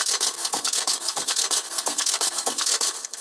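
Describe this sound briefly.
Applause.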